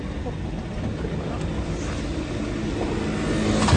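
Steady low rumble of street traffic, growing a little louder toward the end, with a sharp click just before the end.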